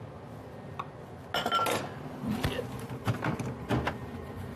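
Kitchenware being handled: a quiet start, then a burst of clattering and clinking about one and a half seconds in with a brief ringing clink, followed by a few separate knocks and clinks.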